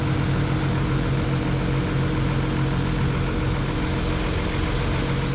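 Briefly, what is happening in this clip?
Diesel engines of a combine harvester and a John Deere 4055 tractor running steadily at work during corn harvest, a deep, even engine hum.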